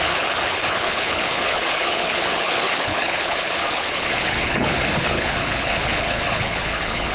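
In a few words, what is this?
car engine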